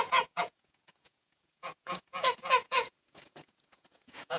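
Domestic white geese giving quick runs of short honks: a burst at the start, another about two seconds in, and a few more near the end.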